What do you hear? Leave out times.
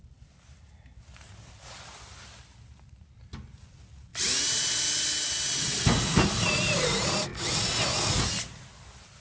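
Power drill boring a hole through corrugated sheet-metal siding.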